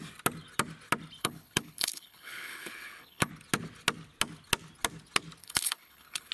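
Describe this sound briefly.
A rubber mallet repeatedly striking the wooden handle of a woodcarving gouge, driving it into a plank.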